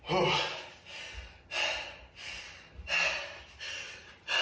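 A man breathing hard after a set of burpees: a loud, partly voiced gasping exhale, then three more deep breaths about a second and a half apart.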